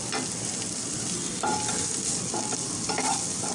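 Corn, carrot strips and onion sizzling in a nonstick frying pan while a spatula stirs them, with a few short scrapes of the spatula against the pan.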